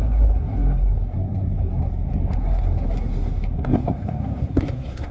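Steady low road and engine rumble of a car being driven, heard inside the cabin, with a few faint clicks in the second half.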